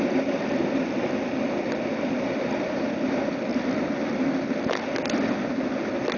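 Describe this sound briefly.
Hurricane-force wind and rough surf breaking on a rock breakwater.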